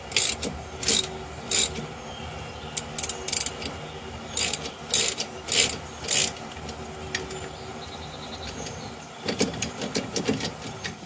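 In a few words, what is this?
ratchet wrench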